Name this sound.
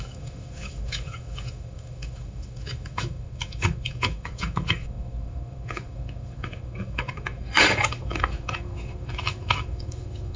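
slime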